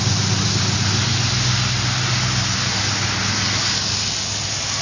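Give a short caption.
A convoy of heavy trucks driving past, engines running over a steady hiss of tyres on the wet road.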